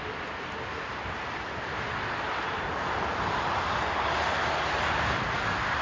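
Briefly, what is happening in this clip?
ANA Boeing 787-8 Dreamliner's Rolls-Royce Trent 1000 jet engines on final approach: a loud jet rumble with a faint falling whine.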